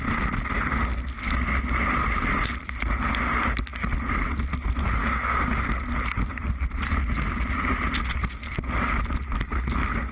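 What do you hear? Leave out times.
Near quiet with a few faint sounds.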